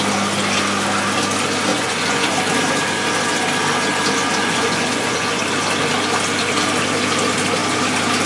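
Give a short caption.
Reef aquarium water circulating: a steady rush and trickle of water through the tanks' pumps and overflows, over a low, even pump hum.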